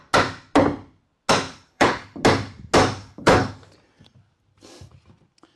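Claw hammer knocking a pine wall board into place: eight sharp blows over about three and a half seconds, roughly two a second, with a short pause after the third.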